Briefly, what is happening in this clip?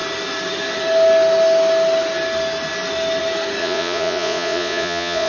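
Shark upright vacuum cleaner running steadily with a constant motor whine while it is pushed over an area rug.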